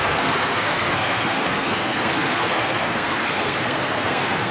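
Heavy rain falling, a steady, even hiss with no breaks.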